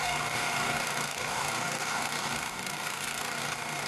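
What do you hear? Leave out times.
Jansen HS-22A62 log splitter's 6.5 PS OHV petrol engine running steadily while the hydraulic splitting wedge presses into a large log, its pitch shifting slightly a few times.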